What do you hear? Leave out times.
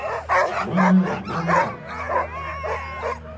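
A hitched sled dog team barking, yipping and whining all at once, many dogs overlapping without a break.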